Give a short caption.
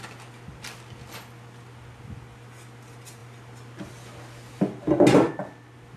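A recessed speaker-box handle being picked up and handled, with scattered light clicks and taps.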